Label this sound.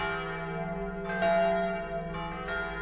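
church bell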